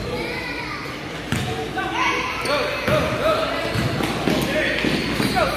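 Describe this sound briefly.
A basketball bouncing on a gym floor during a game, with shouting voices echoing around a large gym.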